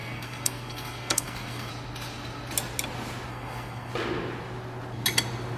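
Hand tools clicking and tapping against the metal housing and cartridge of a diesel variable-geometry (VGT) turbocharger as it is taken apart: a handful of sharp clicks, several in quick pairs, over a steady low hum.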